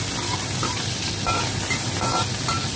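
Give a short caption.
Shallots, garlic and ginger sizzling in hot oil in a wok as they are stir-fried, with a metal spatula scraping and ticking against the pan now and then.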